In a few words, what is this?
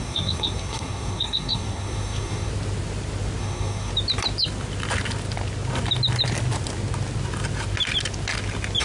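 chick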